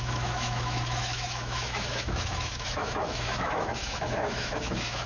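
A hard jet of water hissing and spattering against a car wheel and tyre, rinsing off the wheel cleaner and brake dust, with a steady low hum underneath.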